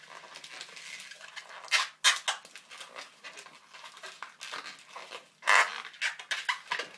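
Latex modelling balloon (a white 260) squeaking and rubbing under the fingers as a small bubble is twisted and wrapped around itself. Irregular squeaks throughout, with louder ones about two seconds in and again near six seconds.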